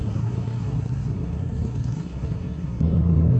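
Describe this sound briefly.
A vehicle engine running steadily.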